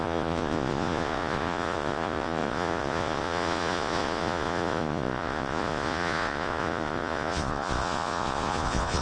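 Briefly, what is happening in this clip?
Onboard sound of an RC plane in flight.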